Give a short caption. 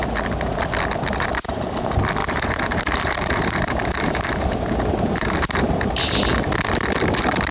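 Riding on a scooter: steady rumble of wheels on the road with wind buffeting the microphone, and frequent small rattles and knocks.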